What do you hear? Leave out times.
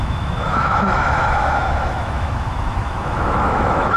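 Outdoor ambience with birds calling.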